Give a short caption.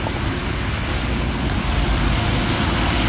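A bus passing on a rain-wet road.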